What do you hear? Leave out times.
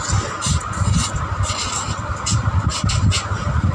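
A felt-tip marker scratching and tapping on paper laid on a clipboard as it draws and writes, with dull low bumps from the paper and clipboard being pressed and handled. A faint steady high hum runs underneath.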